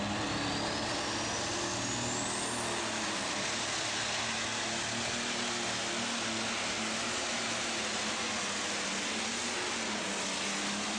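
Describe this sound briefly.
Allis-Chalmers D-21 super stock pulling tractor's turbocharged diesel engine running at full throttle under load as it drags the weight sled.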